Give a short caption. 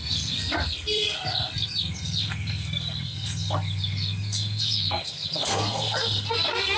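Domestic turkeys in a yard: faint wing-flapping and scuffling as a strutting tom mounts a hen, with a few clucks, over a constant background of small birds chirping.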